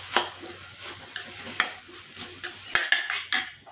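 Steel spatula stirring paneer bhurji in a stainless steel kadhai, scraping and clinking against the pan at an uneven pace, over a light sizzle from the food in the pan. The stirring stops near the end.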